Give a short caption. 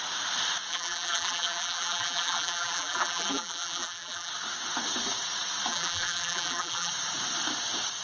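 Chopped onions, green capsicum and tomato frying with a steady sizzle in a steel kadai, stirred with a wooden spatula that scrapes and knocks lightly against the pan now and then.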